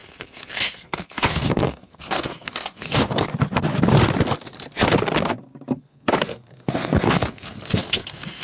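Rough scraping and rubbing handling noise in irregular bursts, with a brief lull about five and a half seconds in. A plastic magazine is being worked out of a CYMA P.815 plastic spring airsoft pistol, with hands jostling the hand-held camera.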